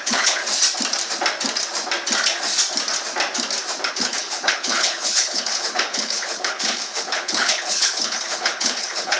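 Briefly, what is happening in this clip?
Benz & Spol single-cylinder horizontal stationary engine running steadily, its mechanism making a rapid, even clatter of sharp ticks.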